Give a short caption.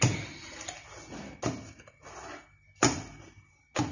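Wire whisk beating thick chocolate cake batter in a glass bowl, knocking and scraping against the glass in irregular strokes.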